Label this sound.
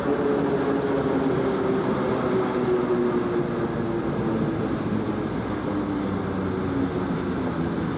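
passenger train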